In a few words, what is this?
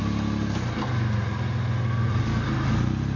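SUV engine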